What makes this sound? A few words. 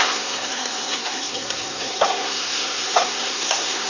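frying food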